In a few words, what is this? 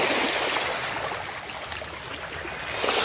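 waves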